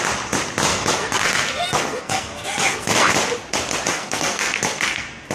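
Firecrackers going off: many sharp pops and cracks at irregular intervals.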